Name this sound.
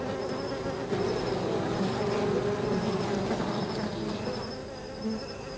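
bees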